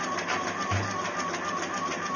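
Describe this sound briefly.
Automatic agarbatti (incense stick) making machine running, a fast, even mechanical chatter over a steady whine.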